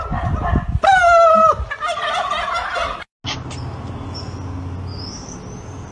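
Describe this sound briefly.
Turkeys gobbling.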